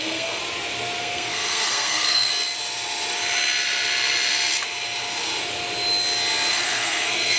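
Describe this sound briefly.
Table saw motor spinning up.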